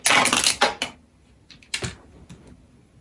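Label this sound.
spinning top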